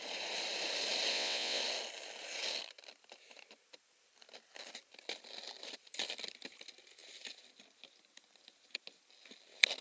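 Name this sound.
skis on snow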